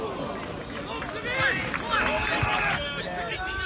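Men's voices shouting across a football pitch during play, several calls overlapping, the loudest about one and a half seconds in.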